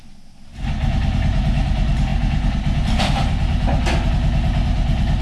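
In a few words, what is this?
motorcycle engine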